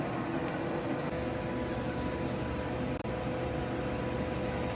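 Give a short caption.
Rice mill hulling machine running steadily, a constant hum with a steady whine on top, as bamboo rice paddy is husked.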